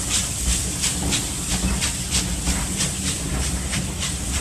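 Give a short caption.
Steam-hauled passenger train pulling out.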